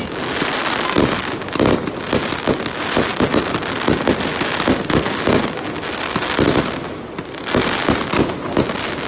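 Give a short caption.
Fireworks going off close by in rapid succession.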